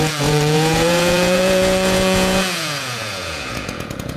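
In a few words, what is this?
brush cutter engine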